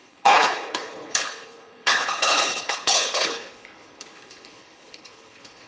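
Small metal camp pots and a lid being handled and set down on a stainless-steel table. There is a sharp clang with a short ring about half a second in, a run of clattering clinks from about one and a half to three and a half seconds in, then a few light ticks.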